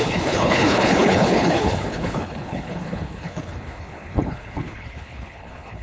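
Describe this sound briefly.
Amtrak diesel passenger train passing at speed: a low engine hum as the locomotive goes by.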